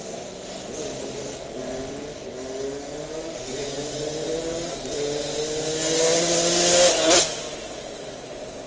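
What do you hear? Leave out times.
Vehicle engine accelerating through several gears, its pitch climbing and dropping back at each shift.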